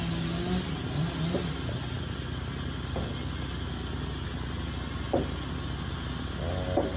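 Truck-mounted crane's engine running to drive the boom hydraulics, its hum fading after about a second and returning slightly higher near the end. Three sharp knocks come about a second and a half apart in the second half.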